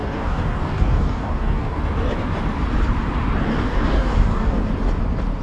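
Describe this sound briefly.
City street noise picked up by a moving camera: a steady hiss with a heavy, uneven low rumble, like traffic.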